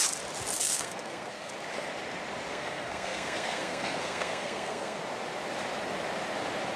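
Surf breaking and washing up a shingle beach, a steady rushing. Two short, loud rustling noises come in the first second.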